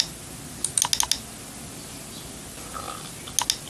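Computer mouse and keyboard clicks: a quick pair of clicks at the start, a short run of about six clicks about a second in, and another pair near the end.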